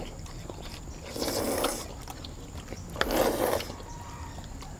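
Two loud slurps of noodles in gravy, each under a second long, about two seconds apart.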